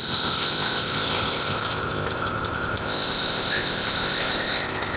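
Insect chorus: a steady, high-pitched chirring that pulses faintly at times.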